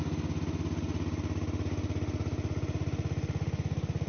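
The 14-horsepower single-cylinder engine of a vintage Sears garden tractor running steadily under load with a rapid, even chugging, as the tractor tows a trailer loaded with about 2,800 pounds of firewood.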